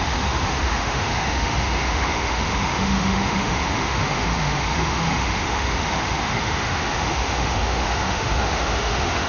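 Steady rush of a large fountain's water jets splashing into its basin, with a low rumble underneath.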